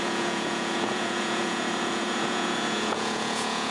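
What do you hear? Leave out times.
1972 Dodge AT4-760 truck's 6V53 Detroit Diesel two-stroke V6 running steadily under way, heard from inside the cab. The engine note steps to a new pitch a few times.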